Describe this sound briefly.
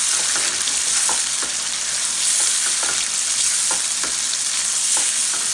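Mutton karahi sizzling in hot oil in a karahi while yogurt and cream are stirred into it with a spatula, which scrapes and taps against the pan now and then.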